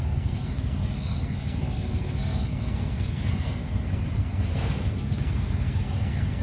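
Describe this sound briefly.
Steady low mechanical hum of a pump motor running as new engine oil is drawn from a bucket through a hose into the crane's engine during an oil refill.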